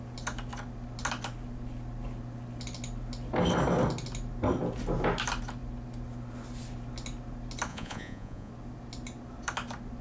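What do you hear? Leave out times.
Typing on a computer keyboard: scattered key clicks.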